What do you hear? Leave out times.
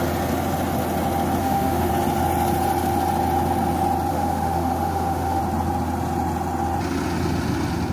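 Kubota PRO588i-G rice combine harvester running steadily as it cuts and takes in standing rice, a constant engine drone with mechanical clatter.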